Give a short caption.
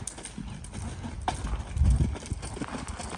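Hoofbeats of a ridden horse moving around a sand arena, soft thuds on the loose footing.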